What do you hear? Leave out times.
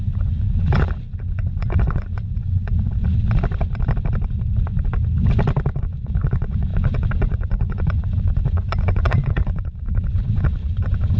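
Vehicle driving fast on a dirt road, heard from inside the cabin: a steady low rumble of engine and tyres on the gravel, with frequent irregular knocks as it goes over bumps.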